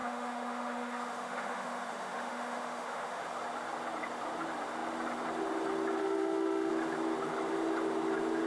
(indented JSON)
{
  "title": "Stockbridge, VT, USA - woodfrogs&wind",
  "description": "through an open window, a cool evening breeze plays a ukulele as a choir of woodfrogs sing along.",
  "latitude": "43.71",
  "longitude": "-72.73",
  "altitude": "476",
  "timezone": "Europe/Berlin"
}